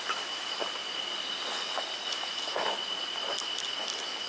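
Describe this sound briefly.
Night insect chorus of crickets, several steady high-pitched trills going on together. A few short knocks break through it.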